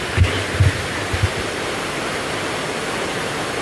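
A few soft low bumps in the first second and a half, the kind a handheld microphone picks up when it is handled, then a steady hiss of the microphone's room tone.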